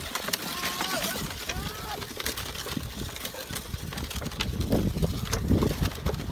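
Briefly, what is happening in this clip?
Small wooden cart drawn by two rams rattling and knocking as it rolls over a dirt road, with the rams' hooves clopping: a steady run of small irregular knocks.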